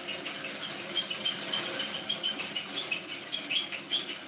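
Hand-cranked rotary egg beater whisking eggs in a plastic bowl: a steady mechanical rattle with many short, high ticks. It stops abruptly near the end.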